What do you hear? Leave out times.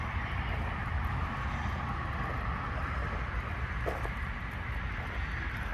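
Steady hum of road traffic from a nearby highway.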